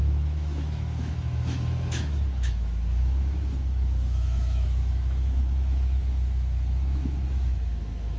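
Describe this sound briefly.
Engine of a Toyota pickup rock crawler working under load at low speed on a steep rock climb.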